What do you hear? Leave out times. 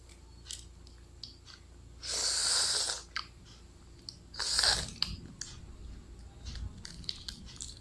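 Eggshell of a boiled balut (fertilised duck egg) cracking and being picked off with the fingertips: a string of small sharp crackles and clicks.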